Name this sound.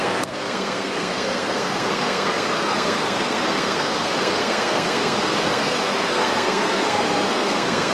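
waterfall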